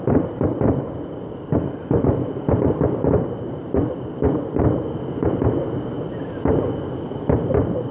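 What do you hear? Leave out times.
Fireworks display.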